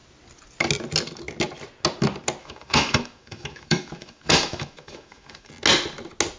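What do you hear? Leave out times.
Plastic wall-plate parts clicking and snapping as hands fit a mounting frame over an outlet and a data jack, with handling noise between.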